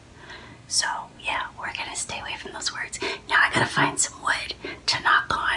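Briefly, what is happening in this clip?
A woman whispering in short phrases.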